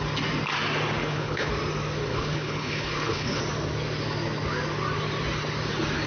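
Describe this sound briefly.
Electric 1/10-scale RC off-road buggies racing on an indoor track: a steady hum and hiss.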